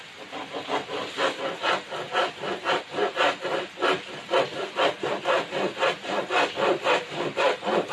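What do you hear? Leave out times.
Hand saw cutting through a thin wooden board in quick back-and-forth strokes, a rasping sound with a few short pauses.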